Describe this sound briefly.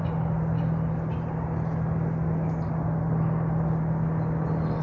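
Steady low drone of a distant engine.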